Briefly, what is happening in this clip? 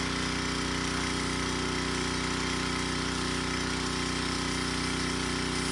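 Gas engine of a 3000 PSI pressure washer running at a steady, unchanging speed.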